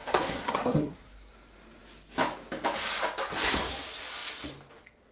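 Cardboard and styrofoam packaging inside a computer box being handled, rubbing and scraping in several short rustling bursts with brief pauses as a packing compartment is pulled open.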